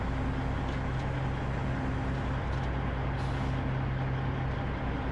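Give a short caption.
Semi truck's diesel engine running steadily as the tractor pulls a loaded flatbed trailer.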